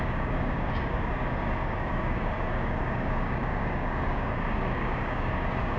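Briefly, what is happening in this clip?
Steady low rumble of distant idling trucks and traffic, with no distinct events.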